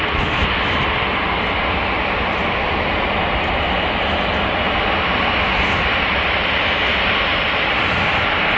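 Airbus A380's four Rolls-Royce Trent 900 turbofans at low taxi thrust as the airliner rolls past: a steady jet rush, even in level, strongest in the upper-middle range, with a faint steady hum underneath.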